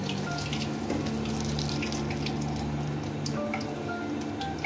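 Chicken nuggets deep-frying in hot oil in a kadhai: a steady sizzle with scattered small crackles over a low hum.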